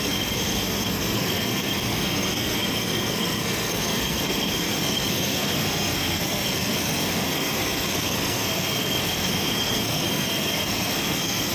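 Ship's engine room with a large in-line multi-cylinder diesel engine running: a loud, steady drone of machinery with a constant high-pitched whine on top.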